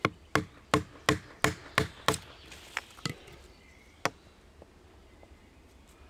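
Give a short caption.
Wooden baton knocking on the spine of a knife driven into a small stick of wood, splitting it for kindling (batoning).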